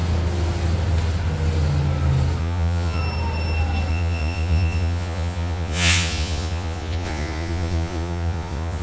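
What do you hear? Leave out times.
BYD K9 battery-electric bus's traction motor whining over a steady low drone.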